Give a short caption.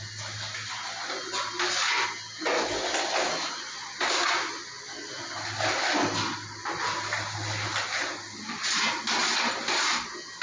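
Steel putty blades scraping as wall putty is spread and smoothed on a wall.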